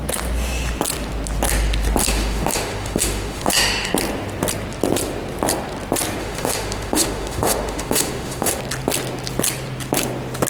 Olsztyn, Polska - Heels in the tunnel